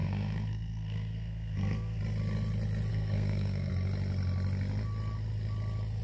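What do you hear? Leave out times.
Heavy diesel machinery running steadily.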